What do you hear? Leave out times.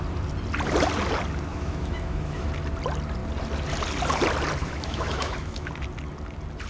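Shallow lake water lapping and splashing close to the onboard camera of a stationary RC car.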